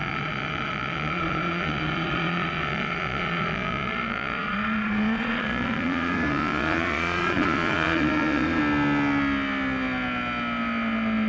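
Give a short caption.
Sport motorcycle engine at high revs on a circuit.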